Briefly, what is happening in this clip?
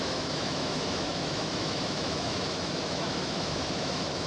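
Montreal metro train running at speed through a tunnel on its rubber tyres, heard from inside the car: a loud, steady rushing noise.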